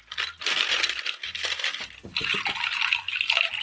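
Ice cubes tipped from a plastic ice tray clattering into a glass dish, with a rapid run of clinks and a burst of several about two and a half seconds in.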